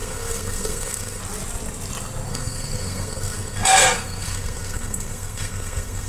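Chicken and onions sizzling in a pot of shallow liquid while being stirred with a silicone spatula, with one brief, louder knock about three and a half seconds in.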